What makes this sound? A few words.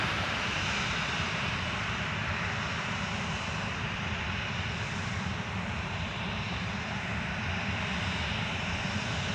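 jet engine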